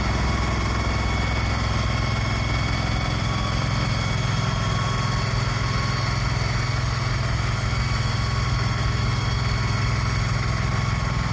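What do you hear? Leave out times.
Small engine of a tracked shed mover running steadily under load while it pushes a large shed, with a steady whine over the engine note.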